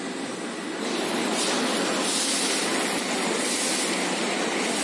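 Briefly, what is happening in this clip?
Fertilizer bagging machine and its inclined belt conveyor running, feeding fertilizer into the hopper and down the filling spout into a sack.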